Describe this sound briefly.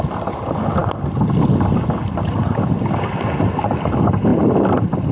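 Choppy sea splashing and slapping irregularly against a Valley Anas Acuta sea kayak's hull, with wind buffeting the microphone.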